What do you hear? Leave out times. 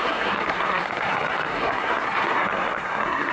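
Theatre audience clapping, a dense, steady patter of many hands.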